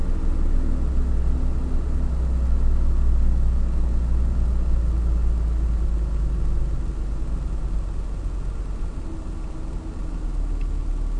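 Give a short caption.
Truck engine running while driving, heard from inside the cab as a steady low drone.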